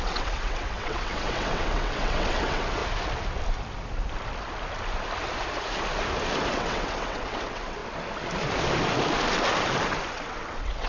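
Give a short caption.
Small waves breaking and washing over rounded beach pebbles at the water's edge.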